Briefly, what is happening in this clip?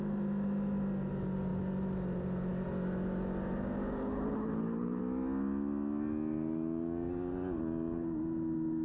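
A racing engine running hard, its pitch rising and falling with the throttle and gear changes.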